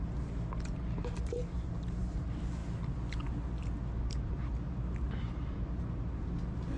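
Handling noise as motor oil is poured through a funnel into a small gas engine's crankcase: scattered small clicks and a sharper clank about a second in, over a steady low hum.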